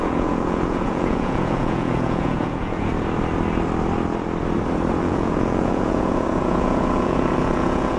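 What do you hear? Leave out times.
Suzuki DRZ400 supermoto's single-cylinder engine running steadily at road speed, with heavy wind rush on the microphone.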